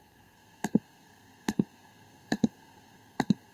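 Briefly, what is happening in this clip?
Regular clicking.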